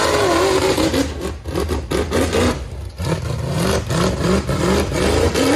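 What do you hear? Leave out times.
Rock bouncer's engine revving hard in repeated rising and falling bursts as the buggy climbs over rocks.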